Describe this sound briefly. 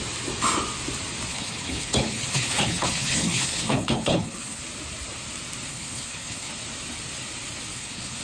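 Ground pork sizzling in a large carbon-steel wok over a running gas wok burner, with a metal ladle clanking and scraping against the wok.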